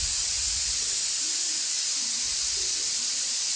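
A stainless-steel pressure cooker whistling: steam hisses out loudly and steadily from under the lifted weight on its vent, the sign that the cooker has reached full pressure.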